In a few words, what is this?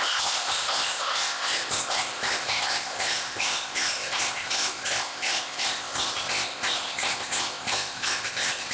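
motorcycle engine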